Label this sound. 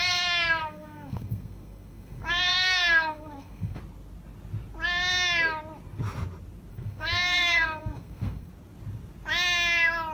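cat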